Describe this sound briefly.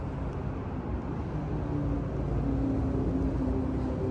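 City road traffic: a steady rumble of passing cars and vans.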